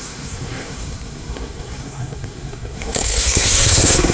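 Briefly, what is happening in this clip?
Trials motorcycle engine running low and steady.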